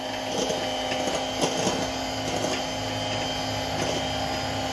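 Handheld electric mixer running steadily, its beaters whisking a thin egg, sugar, oil and milk cake batter in a plastic bowl, with a few light clicks.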